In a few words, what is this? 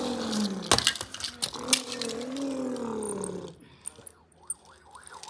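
child's voice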